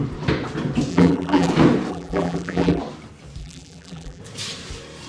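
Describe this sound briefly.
Mercury FourStroke outboard's cowling being handled as it is unlatched and lifted off: irregular knocks and scrapes of the hard cover.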